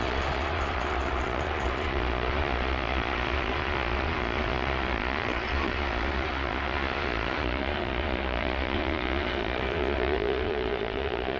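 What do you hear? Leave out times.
Airbus A380 jet engines (Rolls-Royce Trent 900 turbofans) running loudly as the airliner rolls along on the ground.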